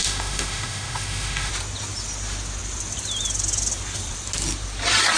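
African elephant feeding on grass at close range: one short rough tearing rustle about five seconds in, over a low steady engine hum and a couple of faint bird chirps.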